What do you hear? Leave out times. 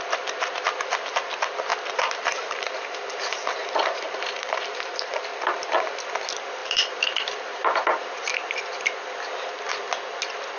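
Crunchy clay bar being bitten and chewed.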